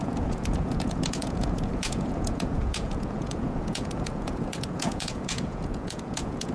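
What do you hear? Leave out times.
Wood fire of split firewood in a firebrick hearth catching and burning: irregular sharp crackles and pops over a low steady rush of flame.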